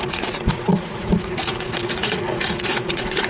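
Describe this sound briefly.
Thin clear plastic polybag crinkling as it is handled by hand.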